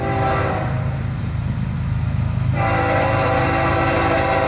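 Air horn of an approaching Florida East Coast Railway freight train, led by GE ES44C4 locomotive 818, sounding a long steady chord for the grade crossing over the locomotive's rumble. The chord grows fuller and louder about three seconds in.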